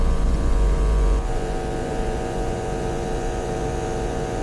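Steady electrical hum in the recording, made of several steady tones. The deepest part of the hum drops away about one and a half seconds in.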